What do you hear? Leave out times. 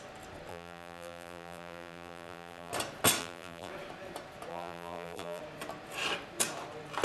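Metal case panels and screws of a mains inverter being handled and fitted together.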